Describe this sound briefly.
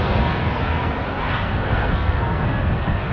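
Airbus A330 jet airliner on final approach with gear down.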